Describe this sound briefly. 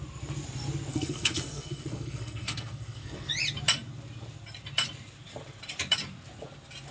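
A few short, high-pitched animal calls, each a quick rise and fall, like yips or chirps, mixed with scattered sharp clicks and clinks from hand work on the vehicle.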